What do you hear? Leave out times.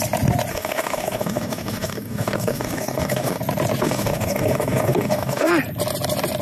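Hand trigger spray bottle of spray wax spritzing onto engine-bay plastic covers.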